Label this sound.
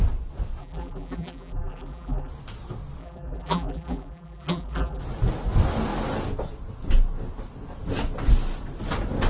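door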